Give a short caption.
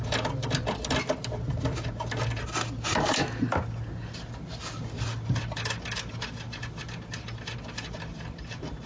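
Ratchet wrench with an 11 mm socket loosening a bolt.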